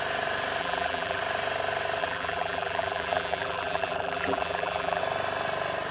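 Small petrol outboard motor running steadily at cruising speed, a constant drone with a strong even hum, pushing the yacht against the river current.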